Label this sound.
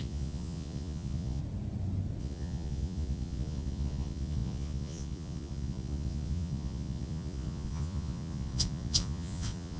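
flashlight switch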